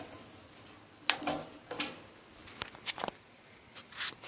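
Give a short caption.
Light knocks and rattles on an aluminum diamond-plate cart, with a brief metallic ring.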